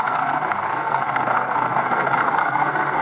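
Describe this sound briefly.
Sound-fitted model Class 25 diesel locomotive giving a steady diesel engine sound from its speaker as it moves slowly, over a constant hubbub of hall noise.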